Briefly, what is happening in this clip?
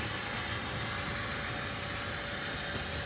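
Steady hiss with a faint, constant high-pitched whine, unchanging throughout.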